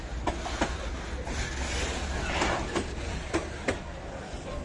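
Freight train's wagons rolling past close by: a steady low rumble with irregular clanks and clicks from the wheels and couplings.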